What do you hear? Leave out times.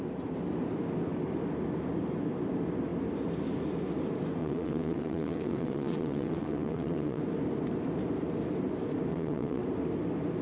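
Steady cabin noise of an Airbus A320-232 in flight: the even, low rush of airflow and engines heard from inside the passenger cabin.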